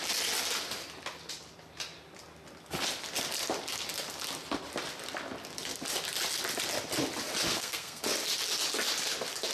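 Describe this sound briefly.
Plastic packing wrap crinkling and crackling as parts are unwrapped.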